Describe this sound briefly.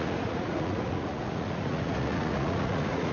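Steady rushing and splashing of choppy waves in a wave pool, swelling and easing a little in loudness.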